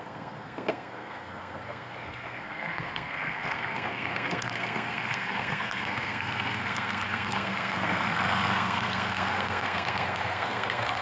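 HO-scale model Amtrak passenger train rolling past on the track, its wheels clicking over the rails. The sound swells as the train draws near, is loudest about two-thirds of the way through, and drops away at the very end.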